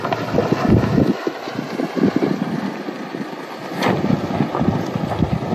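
Toyota Tacoma pickup crawling slowly over sandy ruts, its engine running under light load, with wind buffeting the microphone. A single sharp click about three and a half seconds in.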